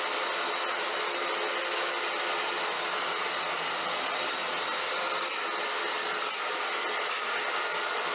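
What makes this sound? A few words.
machine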